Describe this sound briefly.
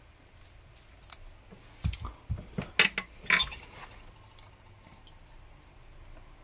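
A thin metal pry tool scrapes faintly along the glued edge of an HTC U Play's glass back cover.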